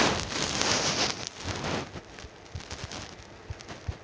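Crackling rustle of a crumpled foil-paper sheet being handled, loudest in the first second and a half. It then breaks up into a few faint scattered clicks.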